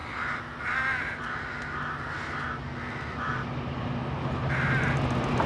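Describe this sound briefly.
Rooks cawing repeatedly in short separate calls.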